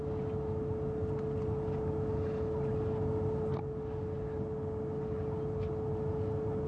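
Safari game-drive vehicle's engine idling steadily, a low rumble with a constant steady hum above it. A single click about three and a half seconds in.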